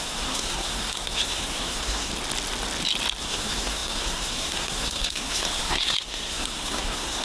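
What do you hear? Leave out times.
Paella pan of seafood rice simmering and sizzling over an open wood fire, with the fire crackling: a steady hiss broken by scattered sharp pops.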